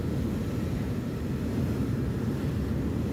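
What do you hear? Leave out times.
Car ferry's engines and propellers running steadily under way as the boat pulls away from the dock, a low, even drone with the churning of the propeller wash.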